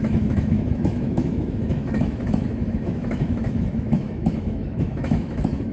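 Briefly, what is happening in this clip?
Passenger coaches of the Mumbai–New Delhi Rajdhani Express rolling slowly past close by. Their wheels click and knock irregularly over rail joints, over a steady low hum.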